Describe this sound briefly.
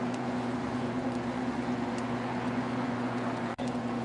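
Steady electrical hum of a convenience-store induction ramen cooker running at the boil, under the hiss of the boiling broth.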